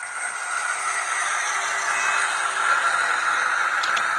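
Sound decoder in an HO-scale SD9 model diesel, playing through its small speaker as the loco runs by at speed. It cuts in sharply into a loud, steady air hiss with a couple of steady whistling tones: the train brake being applied. A few faint clicks come near the end.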